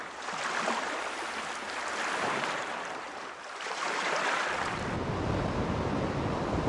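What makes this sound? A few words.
ocean waves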